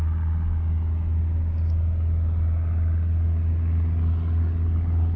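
Light piston-engine airplane running steadily, a continuous low drone.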